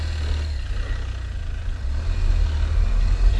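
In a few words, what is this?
motorcycle engine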